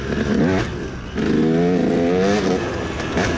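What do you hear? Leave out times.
Enduro dirt bike engine revving up and down over and over as the throttle is worked.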